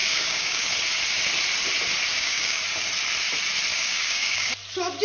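Mixed vegetables frying in hot oil in a kadai, a steady loud sizzle that cuts off suddenly near the end.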